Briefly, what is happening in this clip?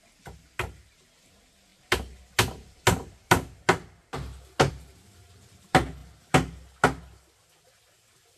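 Hammer blows on wood, as when nailing boards.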